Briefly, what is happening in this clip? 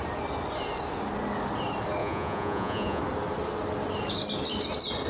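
Small birds chirping and twittering.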